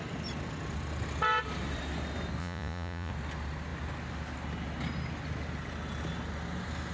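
Steady low rumble of engine and road noise heard from inside a car in city traffic, with one short car-horn honk about one and a half seconds in.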